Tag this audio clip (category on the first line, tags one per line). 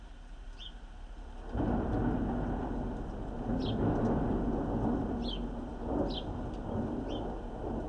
Soundscapes > Urban
field-recording
vibrations
wind
bird
geophone
contact-mic
door
urban
ambient
nature
storm
birds
rain
ambience
sound-design
weather
thunder
internal
thunderstorm
atmosphere